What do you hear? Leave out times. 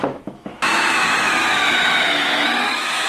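DeWalt cordless drill/driver running in several short bursts.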